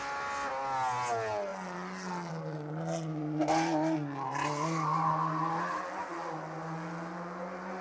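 Racing hatchback's engine climbing a mountain hillclimb course. The revs drop about half a second in as it slows for a hairpin, then the engine pulls through the bend and the note climbs again, with a brief tyre squeal in the middle.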